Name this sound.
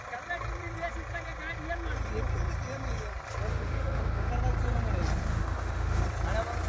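tractor engine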